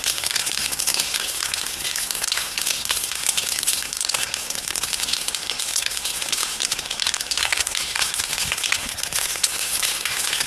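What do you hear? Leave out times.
Large brush pile of tree branches burning hard, with continuous dense crackling and popping over the hiss of the flames.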